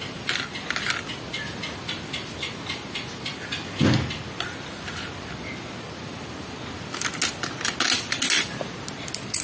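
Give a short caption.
Small plastic LEGO bricks clicking and clattering as they are handled and pressed together, in scattered runs of small clicks.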